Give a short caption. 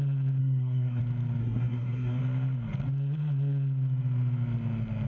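A 125cc supermoto pit bike's single-cylinder four-stroke engine heard from onboard, revving hard and easing off around a lap.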